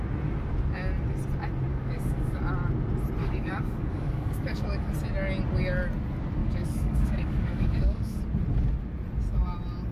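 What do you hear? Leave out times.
Nissan March hatchback driving along a paved road, heard from inside the cabin: a steady low drone of engine and tyres.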